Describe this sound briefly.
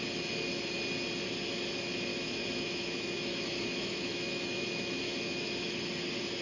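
Steady machine drone with a held hum and a higher whine, unchanging throughout, like a motor running continuously.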